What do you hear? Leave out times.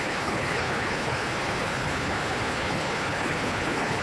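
A wide waterfall pouring over broad rock ledges: a steady, even rush of water.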